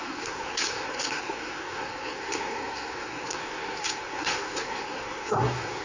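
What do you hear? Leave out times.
A deck of tarot cards being cut and handled into piles.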